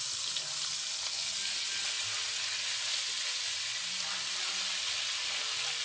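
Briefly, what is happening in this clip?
Peeled shrimp, ginger slices and dried hot peppers frying in hot oil in a pan: a steady, even sizzle.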